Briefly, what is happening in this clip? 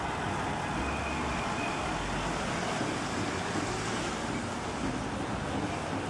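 Busy downtown street traffic: cars, vans and a police pickup driving past close by, engines and tyres running steadily.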